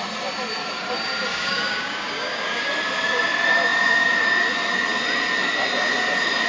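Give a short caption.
A Turkish Airlines airliner's jet engines whining as it taxis past.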